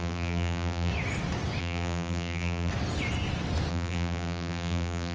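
Outdoor ambience: a steady low hum with a short chirp repeating about every three-quarters of a second.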